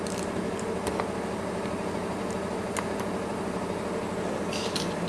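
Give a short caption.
Steady low room hum, with scattered light clicks and rustles of microphone-stand parts being handled.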